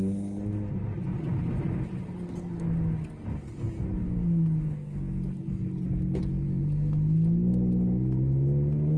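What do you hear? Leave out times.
Ford Focus ST170's four-cylinder engine, decatted and breathing through an RS Mongoose exhaust and a Pipercross Viper intake, heard from inside the cabin while driving. The engine note climbs and drops again and again as the car accelerates and eases off through the gears.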